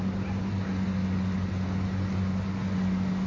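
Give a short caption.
Rice combine harvester's engine running steadily at a constant speed with a deep, even hum.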